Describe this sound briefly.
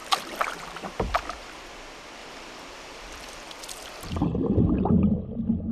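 Canoe being paddled on a lake.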